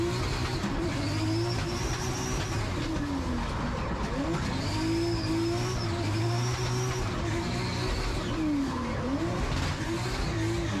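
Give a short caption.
Nissan S14's 2JZ straight-six heard from inside the cabin, held at high revs through a drift, its pitch rising and falling with the throttle and dropping sharply several times. Tyres squeal at times.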